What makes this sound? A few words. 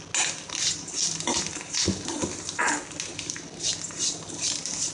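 ladle in wok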